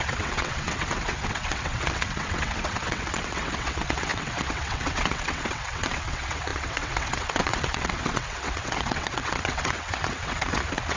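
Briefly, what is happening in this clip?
Steady rain falling: a constant hiss with many single drops ticking.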